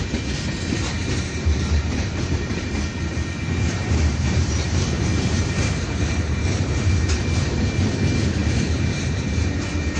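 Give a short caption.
Freight train's covered hoppers and tank cars rolling past at close range: a steady rumble of steel wheels on rail with clickety-clack over the rail joints.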